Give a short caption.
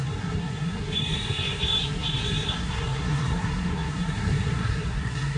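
Steady low rumble of a car's engine and road noise, heard from inside the cabin.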